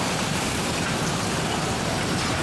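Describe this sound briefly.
Matador ME210LC-1 crawler excavator's diesel engine running steadily under working load as it digs, with a few sharp knocks from the bucket and boom scattered through.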